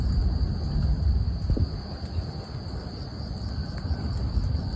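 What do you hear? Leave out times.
Insects singing in one steady high-pitched drone that never breaks, over a low outdoor rumble.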